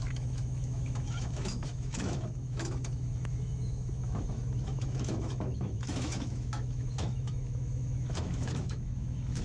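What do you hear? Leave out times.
Truck engine idling with a steady low hum, while scrap and trash are handled and loaded, giving many sharp clanks and knocks at irregular moments.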